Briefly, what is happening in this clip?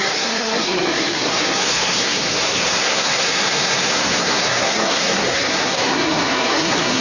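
Mud truck's engine revving hard as it plows through a mud bog pit.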